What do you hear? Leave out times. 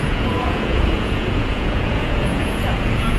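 Street ambience: steady road-traffic rumble.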